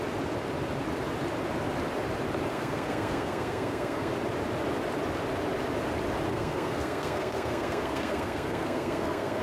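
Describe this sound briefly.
Head of a flash flood moving down a canyon wash: a steady, loud rush of muddy water pushing a mass of logs and woody debris.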